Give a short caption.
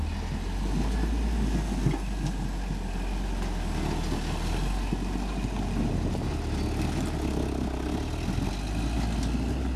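Rock-crawling buggy's engine working at low speed as it crawls up a steep rock face, with a low rumble that rises and falls in revs as the driver feeds throttle.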